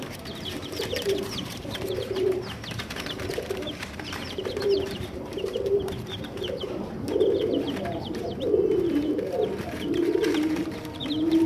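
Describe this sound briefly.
Young chicks calling: many short high peeps over repeated softer, lower calls.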